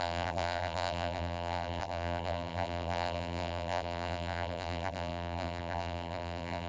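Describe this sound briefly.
Steady wind and road noise from a mountain bike riding a dirt road, as heard on the bike camera's microphone. The tyres rumble on the gravel, and the ride brings frequent small rattles and jolts.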